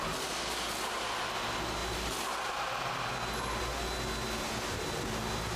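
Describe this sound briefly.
Steady, loud auto-repair-shop background noise: a constant rushing hum with a few faint clicks and no clear single machine standing out.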